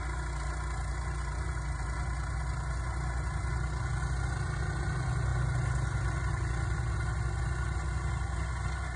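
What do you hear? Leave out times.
A motor vehicle's engine running steadily at an even speed.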